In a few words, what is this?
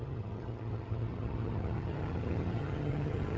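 rumble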